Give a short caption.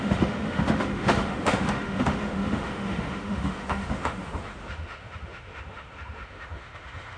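Railway coaches rolling past close by, wheels clicking over rail joints.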